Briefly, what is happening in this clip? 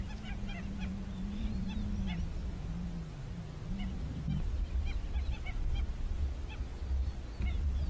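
Flock of flamingos calling: many faint, short, goose-like calls scattered throughout, often overlapping.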